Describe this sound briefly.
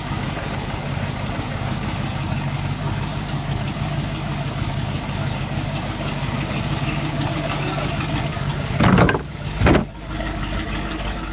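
Mercruiser V8 inboard/outboard boat engine idling steadily.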